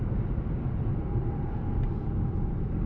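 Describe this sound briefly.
Automated U-Bahn metro train running through a tunnel: a steady rumble of wheels on rails, with an electric drive whine that shifts in pitch and a few sharp clicks.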